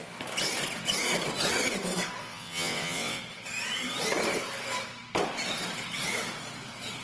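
An R/C monster truck's electric motor whines up and down in pitch with bursts of throttle. There is one sharp knock about five seconds in.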